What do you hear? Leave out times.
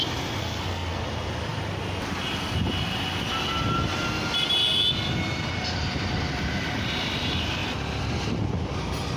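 Riding through city traffic on a motorcycle: steady engine, road and wind noise, with short vehicle horn toots from the surrounding traffic now and then.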